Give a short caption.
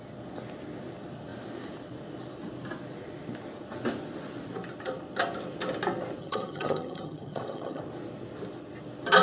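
Needle-nose pliers clicking and scraping on the small steel governor linkage and governor spring of a Briggs & Stratton mower engine while the spring is worked off.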